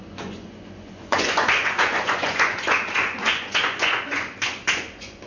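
A small group clapping by hand for about three and a half seconds, starting about a second in: applause rewarding a correct quiz answer.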